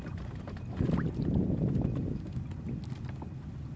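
Wind rumbling on the microphone over water lapping against a sailing kayak's hull. The rumble swells about a second in and eases off, with a few faint ticks.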